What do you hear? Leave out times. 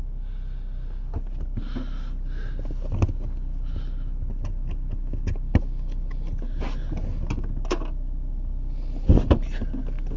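A steady low hum with a scattering of short knocks and clicks from handling around the car's cargo area.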